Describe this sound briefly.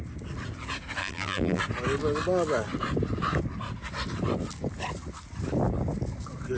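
A dog panting close by as it plays fetch.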